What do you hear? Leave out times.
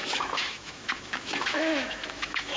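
Tennis ball struck back and forth with racquets in a long backhand rally.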